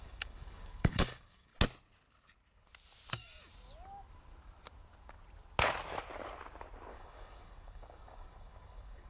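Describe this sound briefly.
Shotgun shots at flushed partridges.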